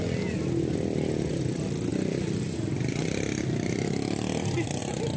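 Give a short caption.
Small youth dirt bike's engine running as it rides the motocross track, mixed with spectators' voices.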